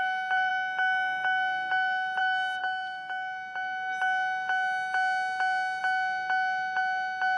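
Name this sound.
crossing bell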